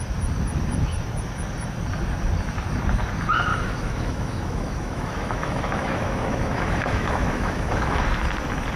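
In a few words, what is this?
siren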